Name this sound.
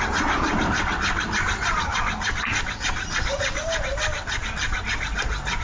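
blade scraping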